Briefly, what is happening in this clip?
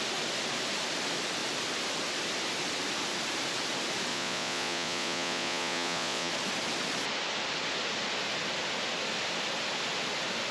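A waterfall's falling water, a loud steady rush with no break or change.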